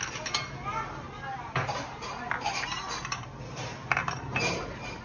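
Tableware clinking: bowls, spoons and chopsticks knocking together on a restaurant table, several separate clinks, with the murmur of diners' chatter behind.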